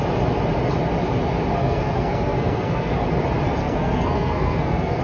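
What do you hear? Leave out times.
Interior running noise of an Alstom Metropolis C751A metro train in motion.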